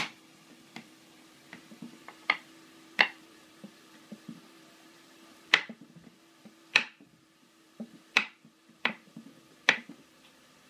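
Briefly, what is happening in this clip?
A child's knife chopping down through button mushrooms onto a thin plastic cutting mat.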